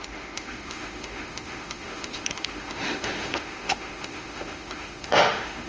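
Brass mantel clock movement ticking with sharp clicks, then a single loud wooden knock with a short ring about five seconds in as the clock case's back door is closed.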